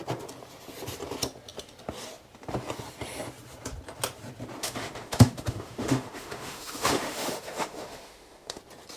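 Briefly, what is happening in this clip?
Cardboard box being closed and handled on a tabletop: flaps and lid rubbing shut, with the box sliding and set down in scattered taps and knocks.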